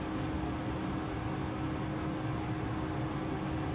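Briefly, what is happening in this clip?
Steady low room hum, like a running air conditioner or fan.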